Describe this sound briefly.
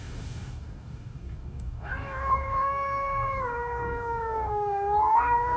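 Cat yowling.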